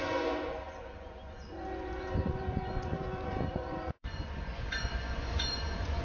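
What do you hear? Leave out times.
Union Pacific diesel locomotive's multi-chime air horn blowing long blasts as the freight train approaches, over a steady low rumble.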